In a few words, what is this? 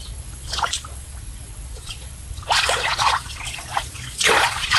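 water splashing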